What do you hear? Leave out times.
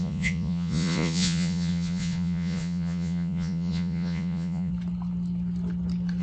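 Jindo puppies lapping water from plastic bowls: many small wet clicks and slurps, over a steady low hum.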